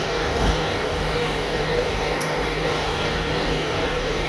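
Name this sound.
lathe chuck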